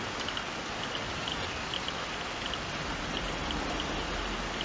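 Steady outdoor hiss that resembles light rain, with faint, short, high ticks repeating irregularly through it.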